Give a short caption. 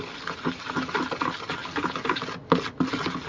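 Wooden spoon stirring thick chocolate cake batter in a plastic mixing bowl, working out the lumps: faint, irregular scrapes and soft taps of the spoon against the bowl.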